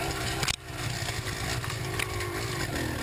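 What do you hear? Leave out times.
Kawasaki KX250 two-stroke dirt bike engine running under load, its pitch rising and falling with the throttle.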